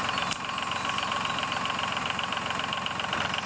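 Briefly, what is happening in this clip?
Small motor of a DIY mini tractor wood saw running with a steady whine.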